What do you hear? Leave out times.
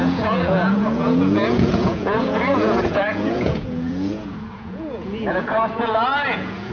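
A drift car's engine revving up and down over and over as it slides sideways through the corners, its tyres skidding.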